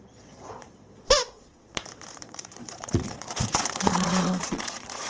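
Dog's plush toy being mouthed and chewed: one short squeak from the toy about one and a half seconds in, then steady crinkling and crackling from the toy's crinkly insides, growing louder as the dog chews.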